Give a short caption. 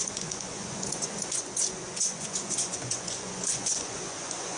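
Colourful cat wand toy rattling and clicking in short, irregular bursts as it bounces on a wooden bench and a ginger cat pounces on it and bites it, over steady background noise.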